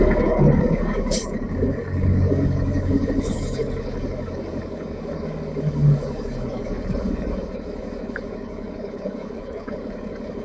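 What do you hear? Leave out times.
New York City transit bus running close by, its engine rumble fading as it pulls away. Short hisses of air from its brakes come through.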